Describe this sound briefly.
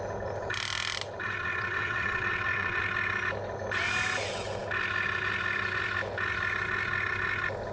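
Huina remote-control excavator's electric motors whining as the boom, bucket and upper body move.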